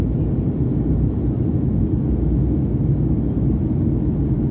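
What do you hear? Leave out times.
Steady low rumble of cabin noise inside a Fokker 100 airliner in flight, from airflow over the fuselage and its two rear-mounted Rolls-Royce Tay turbofans.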